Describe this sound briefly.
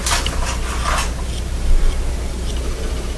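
Plastic serving spoon tapping and scraping as cooked white rice is spooned onto a plate.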